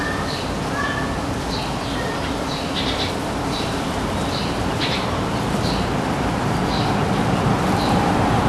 Soundscapes > Urban
exterior deck 20250507 01
Part of my "home ambience journal" pack, documenting an urban location over time under different environmental conditions. See the pack description for more about this location and its sonic characteristics. The ambiance of the rear deck of a house in the Central Hill neighborhood of Somerville, Massachusetts, in the Boston region. Recorded on 2025-05-07 at about 14:20. It was warm but cloudy: about 71F / 22C, 54% humidity, light breezes. The weather's not as sunny and the microphone pattern is different. This recording captures the sounds of bees buzzing in the wisteria bush that's about 5 yards / meters away from the listening position. The microphone pattern is different to portray this more clearly. The wisteria had just bloomed and there were a huge number of big bumblebees buzzing around in it. Audible elements: * Birds (House Sparrow, Mourning Dove).
ambiance, ambience, birds, boston, field-recording, massachusetts, somerville-ma, spring